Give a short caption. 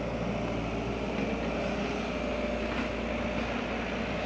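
Kato HD400SEV hydraulic excavator's diesel engine running steadily, with a few sharp clicks scattered through it.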